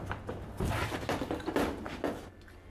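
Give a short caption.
Scattered clinks and knocks of objects being moved about in a small space, over a low steady hum.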